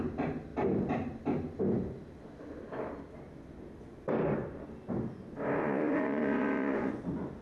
Sound effects > Other mechanisms, engines, machines
Three neighboring apartments decided to remodel simultaneously, and far from being angry, I decided to record a few minutes of the torture and share it with all of you, sonic nerds of the world. Perhaps the annoyance that will accompany me for a month will be useful to someone who needs this for a project. The package includes three zones: the hammering zone, the drilling zone, and an intermediate zone where both fight equally to drive the other neighbors crazy. Enjoy the horror.